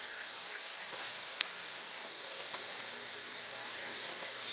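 Steady low electrical hum with an even hiss, the running noise of aquarium equipment such as a filter or air pump. Faint scattered ticks over it, one sharper tick about a third of the way in.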